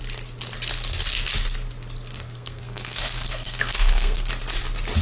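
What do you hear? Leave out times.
Foil trading-card pack wrappers being crinkled and torn open by hand.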